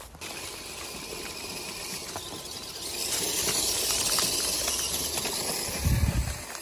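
RC 6x6 crawler truck's tyres rustling and crackling over dry leaf litter, swelling as the truck passes close by. A brief low rumble near the end.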